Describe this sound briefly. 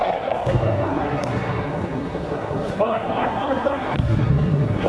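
Players shouting and calling across a large indoor football hall, with sharp thuds of the ball being kicked now and then.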